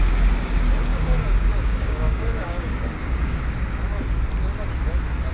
the Bund, Shanghai - the Bund
Walk along the street from the coffee shop inside, Sitting on the street, Traffic Sound, Walking through the streets of many tourists, Bells, Ship's whistle, Binaural recording, Zoom H6+ Soundman OKM II
30 November 2013, 12:31